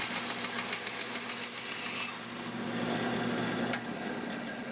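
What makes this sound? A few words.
power tool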